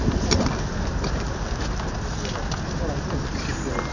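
Outdoor crowd ambience: a steady low rumble with indistinct voices murmuring in the background and a few faint clicks.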